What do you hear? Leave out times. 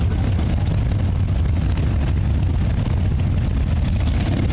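A steady stream of cruiser and touring motorcycles riding past, their engines making a continuous loud, low rumble with no let-up.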